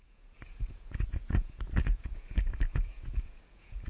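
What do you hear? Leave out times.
Lake water splashing and slapping around a kayak and a waterproofed camera.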